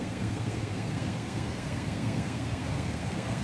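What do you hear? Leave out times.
Heavy rain falling steadily in a thunderstorm, a dense, even hiss.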